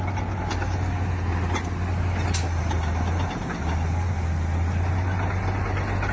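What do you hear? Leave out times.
Heavy diesel earthmoving machinery running: a steady deep engine drone that drops out briefly a few times, with occasional sharp clicks.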